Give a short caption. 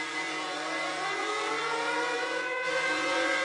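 Boston's hockey goal horn blaring a steady chord.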